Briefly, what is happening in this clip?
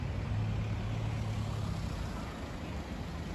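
City street traffic: a road vehicle's engine runs with a low drone over steady road noise.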